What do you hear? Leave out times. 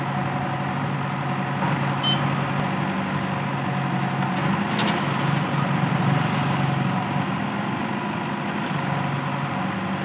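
Diesel engines of a JCB 3DX backhoe loader and a Sonalika tractor running steadily while the backhoe digs earth and loads it into the tractor's trolley. A few brief knocks and scrapes from the digging break in now and then.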